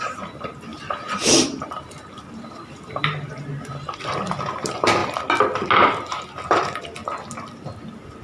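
A ladle stirring boiling, watery masala in an aluminium pressure cooker: liquid sloshing and dripping, with sharp knocks of the ladle against the pot, one about one and a half seconds in and a cluster between about four and a half and six and a half seconds in.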